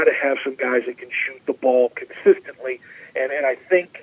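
Speech: a person talking steadily, with a thin, phone-like sound that has nothing above the upper midrange.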